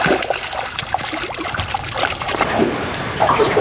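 A hooked sockeye salmon thrashing at the water's surface, with repeated irregular splashes and trickling water.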